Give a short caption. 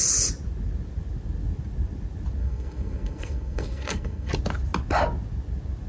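Paper phonics flashcards being handled and swapped one for the next: faint scrapes and small ticks.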